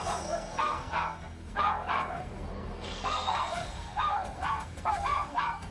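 Dogs barking and yelping in a quick series of short, sharp calls, about two a second with a brief pause near the middle, in a Doberman's attack on a small dog.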